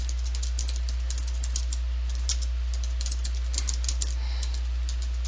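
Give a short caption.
Typing on a computer keyboard: runs of quick keystrokes broken by short pauses, over a steady low hum.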